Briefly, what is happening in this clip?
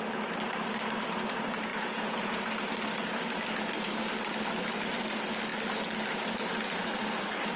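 Model freight train of box cars and a caboose rolling along the layout track, a steady electric hum and rumble of wheels on rail.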